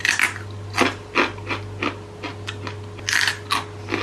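Biting and chewing an air-fried pasta crisp, slightly overcooked: a string of short, sharp crunches, heaviest just after the start and again about three seconds in.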